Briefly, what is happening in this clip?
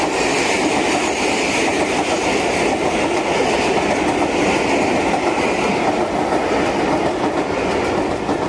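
A diesel locomotive hauling a rake of coaches passes through the station.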